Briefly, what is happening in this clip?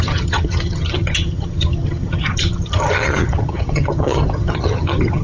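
Close-up chewing of mutton kofta biryani.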